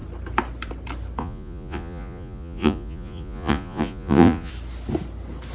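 Irregular small plastic clicks and taps as a fuel selector knob is pushed onto its valve stem in a generator's plastic side panel. The loudest knock comes about three-quarters of the way in.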